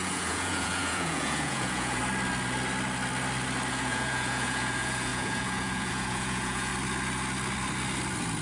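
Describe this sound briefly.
Kubota B2910 compact tractor's three-cylinder diesel engine running as the tractor drives.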